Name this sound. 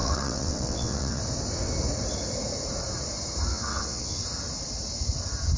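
wind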